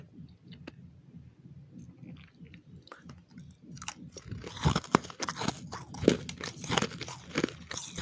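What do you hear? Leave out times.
Dry freezer frost being chewed close to the microphone: crisp, dense crunching.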